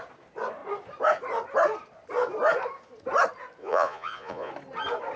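Dogs barking: about seven short, sharp barks at uneven intervals, loudest in the first four seconds, then quieter.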